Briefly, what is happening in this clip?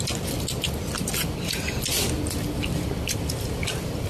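Close-up eating sounds of people eating rice and crab by hand.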